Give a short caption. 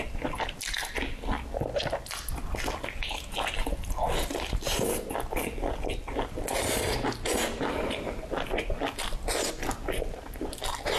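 Close-up eating sounds: repeated biting, crunching and chewing of a crisp, filled flatbread, with many irregular crackles throughout.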